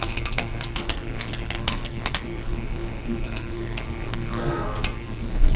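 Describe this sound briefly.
Typing on a computer keyboard.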